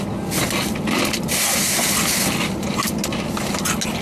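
Crunchy rolled tortilla chips (Takis Fuego) being chewed close to the microphone: irregular crunching crackles, with the plastic snack bag crinkling.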